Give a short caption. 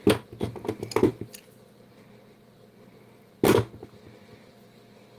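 Short, sharp clicks of small jewelry hand tools working wire: red-handled flush cutters snip the wire end and pliers are picked up and handled.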